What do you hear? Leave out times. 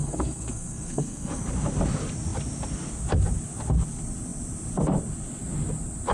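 A handful of soft, separate knocks and creaks as hands pull the rubber door weatherstrip away from the roof rail and press up on the fabric headliner of a Toyota Aqua's rear roof. A faint, steady high hiss runs underneath.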